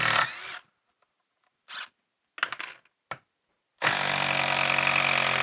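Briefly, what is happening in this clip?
Hilti brushless impact driver running in reverse under load, backing a screw out of a wood block.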